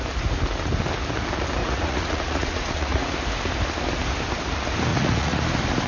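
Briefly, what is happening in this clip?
Heavy rain falling on a flooded street, a steady hiss.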